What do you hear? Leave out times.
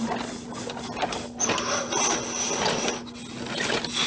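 A person's wordless vocal sounds, rising and falling in pitch, mixed with scattered clicks and knocks from toy trains and plastic pieces being handled. A steady low hum runs underneath.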